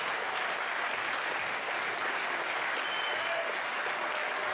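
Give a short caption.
Audience applauding steadily for a choir taking its bow, dense and even clapping from a large crowd.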